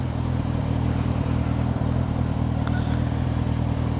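Motorcycle engine with its silencer removed, exhausting through the bare pipe, running steadily at a standstill. It gives a loud, low exhaust note, a little louder in the first half-second and then even.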